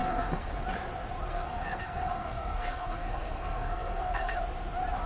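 Snow geese calling: many short, overlapping honks from a flock, coming thicker in the second half.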